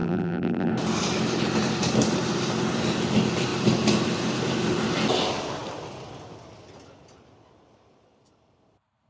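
A high-power wind-test blower running, a steady roar of rushing air over a low hum, with the tent fly snapping sharply a few times. About five and a half seconds in the blower is switched off, and its sound dies away over the next three seconds as it spins down.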